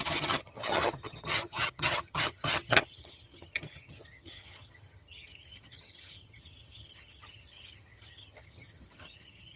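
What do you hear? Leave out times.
A bristle brush scrubbing a rusty sickle blade during rust removal: rapid back-and-forth strokes in runs with short pauses.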